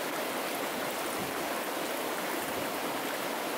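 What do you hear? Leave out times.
Coffee poured from a small cezve into a stainless-steel mug.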